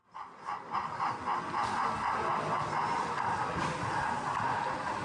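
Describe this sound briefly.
HO scale model steam locomotive running along the track.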